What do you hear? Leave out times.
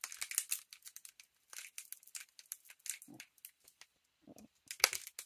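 Trading-card booster pack wrapper crinkling and tearing as fingers work it open.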